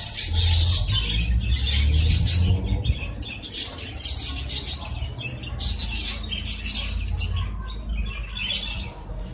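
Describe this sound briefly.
Continuous outdoor chorus of high-pitched chirping, made of rapid pulsing trills that overlap, with an uneven low rumble on the microphone underneath.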